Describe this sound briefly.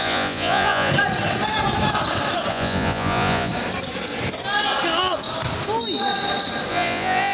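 Basketball game in a large, echoing indoor hall: the ball bouncing on the wooden court, sneakers squeaking, and overlapping shouts and chatter from players and spectators.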